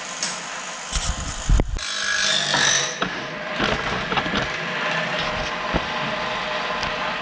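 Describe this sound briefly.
Woodland Mills bandsaw blade sharpener running, grinding the teeth of a sawmill bandsaw blade: a steady motor hum with irregular passes of the grinding wheel and a few knocks from the mechanism.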